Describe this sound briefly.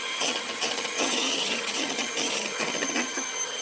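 Electric hand mixer switching on and running at a steady whine, its beaters churning flour into wet pancake batter.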